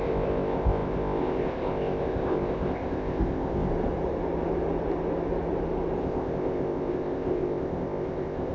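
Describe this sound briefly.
Interior of an R62A New York City subway car running along the track: a steady loud rumble of wheels on rail with faint scattered clicks.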